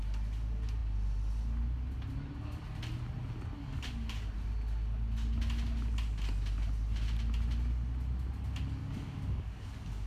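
Franchised bus's diesel engine pulling under load, a deep rumble with the engine note climbing, dropping about two and a half seconds in as the gearbox shifts up, then holding steady. Light rattles and creaks from the bus body come through.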